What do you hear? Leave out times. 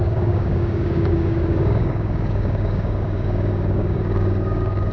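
Suzuki Intruder 1400's V-twin engine running steadily under way.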